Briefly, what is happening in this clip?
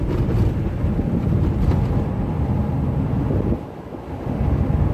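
Road and engine noise of a moving car heard from inside the cabin, with wind on the microphone.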